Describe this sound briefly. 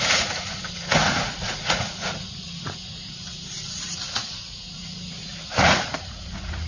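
Dry leaf thatch rustling and crackling as it is handled.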